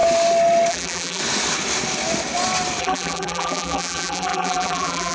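A steady motor-like hum that drops out about half a second in and returns, slightly higher, about two seconds in. Under it is the rustle of a plastic bag being handled.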